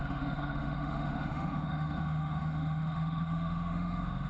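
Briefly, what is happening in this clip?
Motorcycle engine running steadily while under way, heard from on board the bike, its pitch slowly rising and falling with the revs.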